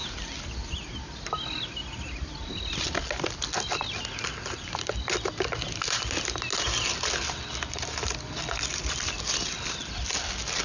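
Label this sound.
food packaging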